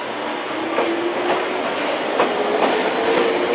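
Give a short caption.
JR Central 311 series electric train pulling away from a platform: its motor whine rises in pitch as it accelerates.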